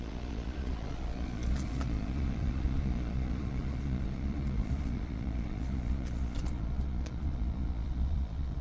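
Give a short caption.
A Mercedes-Benz C300's climate-control blower fan runs steadily in a rushing hiss, switched on by a scan-tool air-conditioning test.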